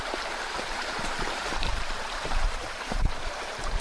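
River water rushing steadily, with a few low thuds in the second half.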